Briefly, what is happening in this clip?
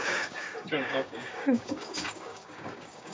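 A dog whimpering in short, pitched cries.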